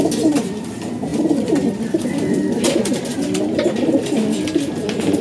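Several domestic racing pigeons cooing, with overlapping, wavering coos, and scattered light clicks.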